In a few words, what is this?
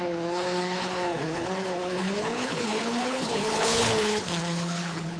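race car engine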